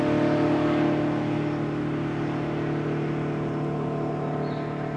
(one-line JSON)
{"title": "Stephanienufer, Mannheim, Deutschland - Sonnige Abendstimmung am Rhein", "date": "2022-05-26 18:52:00", "description": "Wasser (Rhein), Wind, Sonne, gelöste Stimmung der Menschen, urbane Hintergründe (Zug, Auto, Glocken), Motorboot, Vögel.", "latitude": "49.47", "longitude": "8.46", "altitude": "89", "timezone": "Europe/Berlin"}